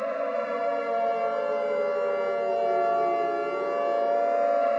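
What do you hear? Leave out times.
Air-raid style civil-defense siren wailing.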